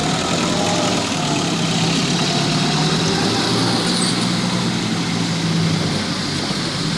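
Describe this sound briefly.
Road traffic: minibuses and cars driving past, their engines running with a steady low hum over the noise of the traffic.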